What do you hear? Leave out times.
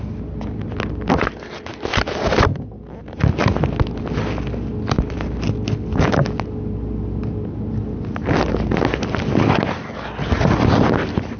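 Kitchen handling noises.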